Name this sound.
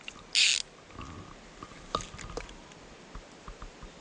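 fly reel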